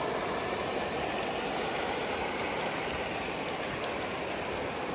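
Shallow river water running over a stony bed, a steady, even rushing.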